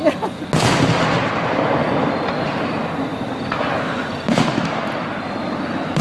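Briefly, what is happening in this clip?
Aerial fireworks bursting.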